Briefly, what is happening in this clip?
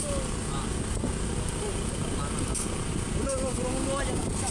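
Steady low rumble of a boat's engine running at sea, with voices calling out faintly over it.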